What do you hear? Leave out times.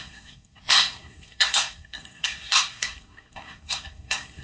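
Crosman 760 Pumpmaster BB rifle being worked by hand: a series of about a dozen short, sharp clicks and clacks at uneven intervals.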